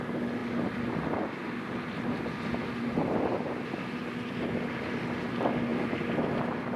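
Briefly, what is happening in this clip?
Claas Jaguar 850 forage harvester chopping standing maize for silage, its engine and chopping gear running under load as a steady drone with a constant hum, together with the tractor pulling the trailer alongside.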